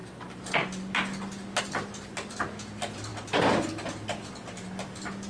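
A whisk clicking against a stainless steel mixing bowl as eggs are stirred, a tap every half second or so. About three seconds in comes one much louder clatter of kitchenware, over a faint steady low hum.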